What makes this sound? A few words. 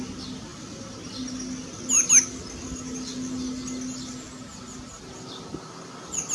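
bird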